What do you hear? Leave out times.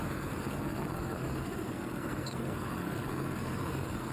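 Outboard motor idling steadily, a constant low hum under a broad hiss.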